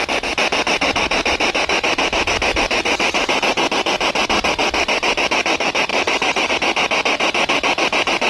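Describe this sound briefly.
A spirit box (a radio that sweeps rapidly through stations) running, giving a steady hiss of radio static chopped into rapid, regular pulses.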